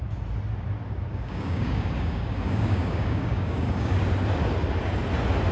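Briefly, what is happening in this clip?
New York City Subway R160 train moving through the station.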